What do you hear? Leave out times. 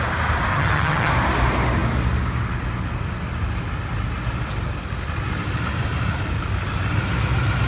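Pickup trucks towing loaded trailers driving slowly past, with engines running and tyres on pavement.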